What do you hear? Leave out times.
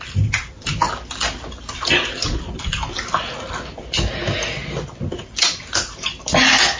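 Close-miked eating sounds: irregular chewing, crunching and mouth smacks on fried chicken tenders, coming as short clicks.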